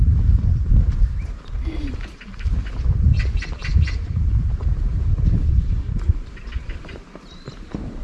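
Outdoor ambience dominated by an uneven low rumble, with faint high animal calls around the middle.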